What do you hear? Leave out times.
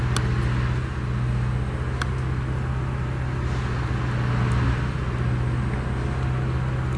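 Diesel engine of a yellow railway track tamping machine running steadily at a constant speed, a low even hum, with a few sharp metallic ticks scattered through it.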